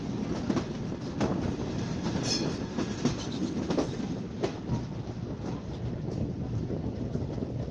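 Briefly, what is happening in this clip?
Vintage passenger coaches running along the track, heard from an open carriage window.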